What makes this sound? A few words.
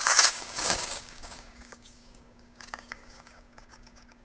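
paper wrapping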